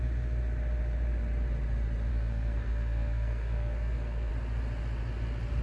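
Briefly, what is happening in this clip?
Lawnmower engine running steadily at a constant speed, a low even hum.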